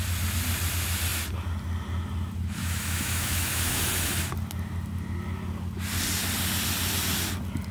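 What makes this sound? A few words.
blowing on fire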